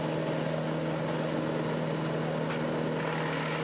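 Wood chipper running steadily with a constant engine hum while branches are fed into its hopper to be shredded.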